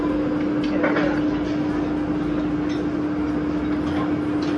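Soft-serve ice cream machine running with a steady hum while soft-serve is dispensed from it, over faint dining-room chatter.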